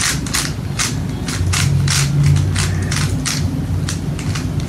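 A plastic Rubik's cube being turned fast by hand, running through a repeated down-twist-up-twist move sequence. Its layers click with each turn, about two to three turns a second.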